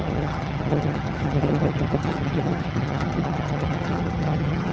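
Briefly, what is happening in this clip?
Tractor diesel engine running steadily as it pulls away with a mounted hay tedder, with wind buffeting the microphone.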